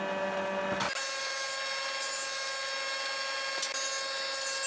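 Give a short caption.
Jointer running with a steady motor whine while rough pallet boards are fed across its cutterhead.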